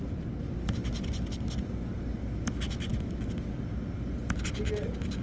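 A pencil scraping the coating off a scratch-off lottery ticket in short, quick strokes, over a steady low rumble.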